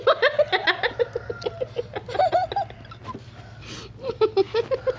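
Girls laughing: runs of quick, short giggles, broken by a pause or two.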